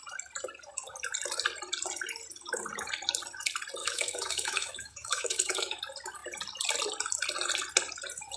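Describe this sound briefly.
Garden koi pond waterfall: water pouring from a spout in the brick wall into the pond, splashing steadily.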